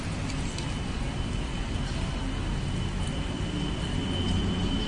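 Steady low rumble of a running engine or nearby traffic, with a thin, steady high whine coming in about a second in.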